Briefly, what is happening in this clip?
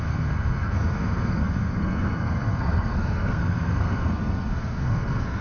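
Helicopter cabin noise.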